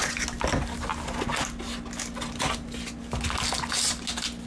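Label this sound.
packaging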